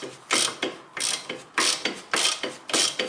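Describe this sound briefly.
Ratchet wrench loosening a front brake caliper bracket bolt: repeated back-and-forth strokes.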